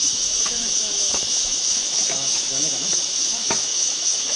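Steady, high-pitched chorus of forest insects shrilling without a break, with a few faint knocks about one and two and three and a half seconds in.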